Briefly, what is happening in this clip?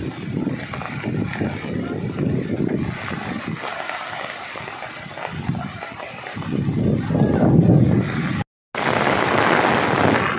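Strong wind buffeting the microphone in heavy gusts over the steady hiss of heavy rain.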